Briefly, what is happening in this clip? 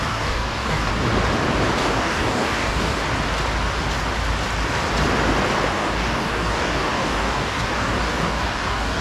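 Small sea waves lapping and washing up the sand at the water's edge, a steady rushing hiss that swells a little now and then.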